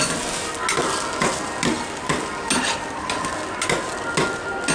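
Two metal spatula blades chopping down onto a flat jianbing griddle: sharp metallic clacks, about two a second, starting about a second in, over a steady background hiss.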